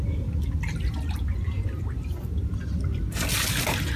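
Water splashing and sloshing in a child's inflatable paddling pool, with one louder splash about three and a half seconds in, over a steady low rumble.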